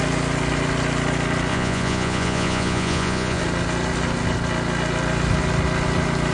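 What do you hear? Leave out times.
Walk-behind power trowel's small petrol engine running at a steady speed while its rotating blades float and smooth the surface of freshly poured concrete.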